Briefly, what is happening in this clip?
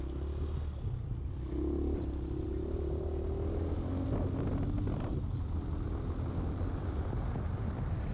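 A vehicle's engine running steadily with road rumble while driving a rough dirt road.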